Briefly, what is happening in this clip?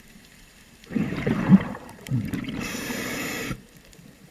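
Scuba diver breathing through a regulator underwater.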